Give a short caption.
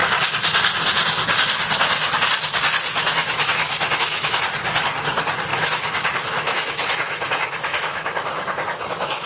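Steam locomotives 30.33 and 93.1420 double-heading a passenger train as it runs past, with a steady hiss of steam and a rapid clatter.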